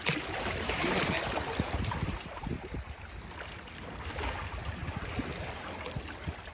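Choppy seawater washing and slapping against jetty boulders, with wind buffeting the microphone.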